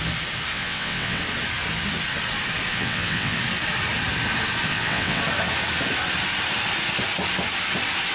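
LMS Jubilee class steam locomotive 45596 standing with steam hissing steadily, over a low rumble, with a few sharp knocks near the end.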